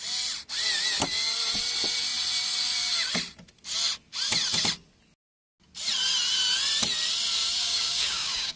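Cordless drill-driver driving screws into the raised bed's base frame to tighten it down. It comes in several runs of a few seconds each, with a few short blips between them; the motor's whine sags and rises as each screw bites.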